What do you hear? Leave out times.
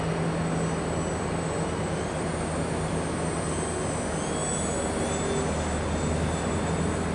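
Small electric radio-control plane's motor and propeller whining in flight.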